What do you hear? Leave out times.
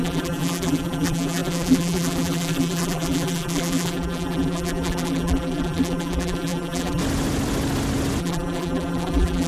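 Light aircraft engine running steadily in flight: a constant droning hum over rushing wind noise.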